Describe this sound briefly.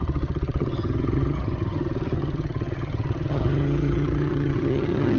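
Off-road dirt bike engine running hard under racing load, its revs rising and falling again and again as the throttle is worked and the gears are changed.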